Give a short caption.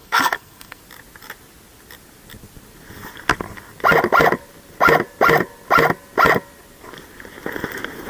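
Airsoft rifle firing: sharp clacks in quick strings of shots, clustered in several volleys with pauses between.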